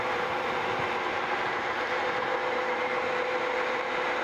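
Vertical milling machine running, its end mill cutting along the end of a clamped metal plate to square it. A steady whir with a constant hum tone.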